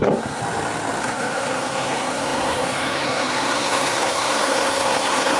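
Two hammer blows on roof timber, the second about three-quarters of half a second in. From about half a second in, a handheld corded power tool runs steadily and grows slowly louder.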